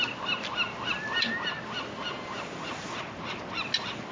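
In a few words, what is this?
gull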